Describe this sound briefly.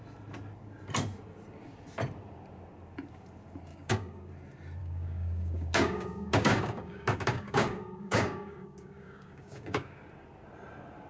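Louvered wooden cabinet doors being opened and shut, giving sharp clicks and knocks from their catches and hinges.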